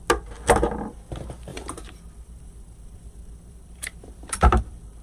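A few sharp clicks of hand cutters snipping and of tools being handled, with a heavier knock near the end, the loudest sound.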